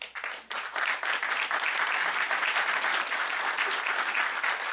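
Audience applauding: a few scattered claps at first, swelling within about a second into full, steady applause.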